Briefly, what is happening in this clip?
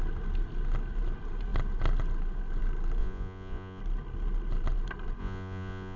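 Steady low rumble of wind and road vibration picked up by a bicycle-mounted action camera inside its waterproof case while riding a wet cycle lane, with frequent small knocks from bumps in the path.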